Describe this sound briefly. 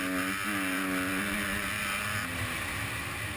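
Motocross bike engine heard up close, revving hard and dropping back over and over as the rider accelerates, shifts and brakes around the track.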